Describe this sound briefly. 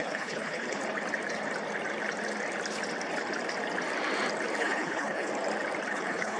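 Steady rushing of flowing water: an even hiss that holds with no distinct events.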